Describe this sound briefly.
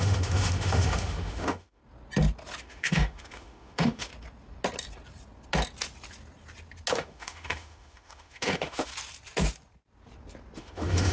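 Scattered knocks and thunks of things being handled.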